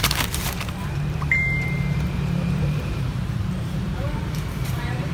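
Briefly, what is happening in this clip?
Cat and kittens eating from a metal plate.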